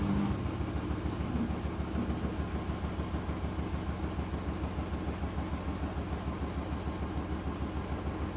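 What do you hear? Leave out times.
Hoover front-loading washing machine running with water and suds in the drum.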